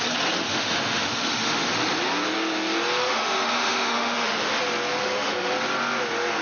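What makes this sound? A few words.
drag car engine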